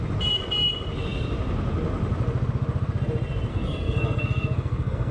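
Motorcycle engine running under the rider with a steady low thudding, while vehicle horns honk in the surrounding traffic: a short honk about half a second in and a fainter one around three and a half to four and a half seconds in.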